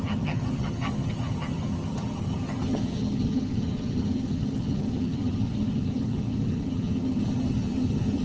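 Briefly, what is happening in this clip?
Small dog in labour panting quickly, over a steady low hum.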